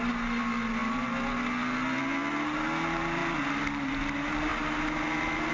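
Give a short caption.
Kawasaki ZX-6R 636 racing motorcycle's inline-four engine at high revs, recorded on board, its note dropping and climbing several times as the rider brakes and accelerates through corners.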